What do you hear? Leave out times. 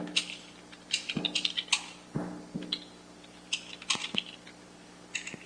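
Typing on a computer keyboard: runs of quick keystrokes with short pauses between words and phrases, over a faint steady hum.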